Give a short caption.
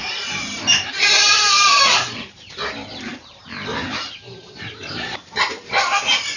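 Piglets squealing in repeated bouts.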